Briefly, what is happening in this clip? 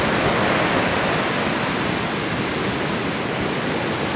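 Lake Superior surf.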